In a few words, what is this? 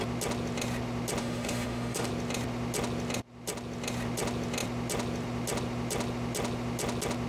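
clicking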